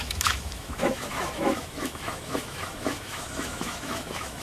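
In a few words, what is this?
water splashing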